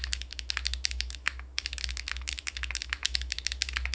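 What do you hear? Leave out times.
Continuous typing on an F1-8X mechanical keyboard with factory-lubed HMX Macaron switches on POK stems, GMK Fuji keycaps and an aluminium plate over a hotswap PCB, with no foam. The keystrokes come in a dense, fast stream.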